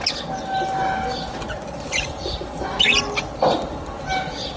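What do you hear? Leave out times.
A flock of budgerigars chattering, with many short chirps and warbling calls overlapping.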